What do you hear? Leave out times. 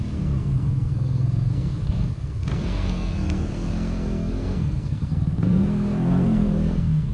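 Off-road motorcycle engine running as it rides a rocky trail, its pitch rising and falling with the throttle.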